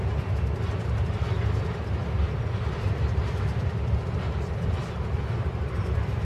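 Intermodal freight train of trailer-laden flatcars rolling past: a steady rumble of steel wheels on rail.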